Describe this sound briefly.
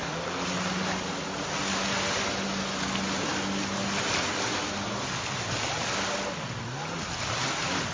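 Boat motor running on the water, its pitch rising and falling with the throttle, over wind and water noise.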